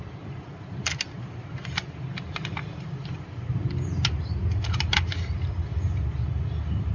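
Toy cars being handled: scattered light clicks and taps, a few at a time, over a low rumble that grows louder about halfway through.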